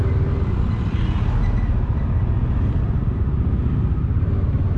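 Bajaj Dominar 400 motorcycle's single-cylinder engine running steadily, a low, even exhaust rumble.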